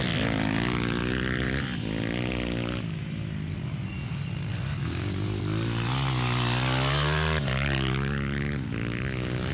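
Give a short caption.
Motocross dirt bike engines revving hard, their pitch rising and falling again and again as the bikes accelerate out of corners and back off.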